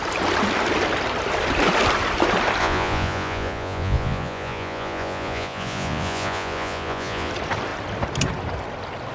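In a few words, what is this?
ocean waves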